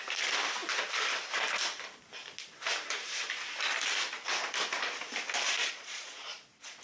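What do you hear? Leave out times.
A paper takeaway bag crumpling and rustling in irregular bouts as a cat wrestles with it, bites at it and pushes inside it, with brief pauses between the flurries.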